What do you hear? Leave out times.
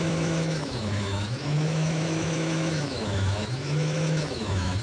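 Angle grinder running against stainless steel rod.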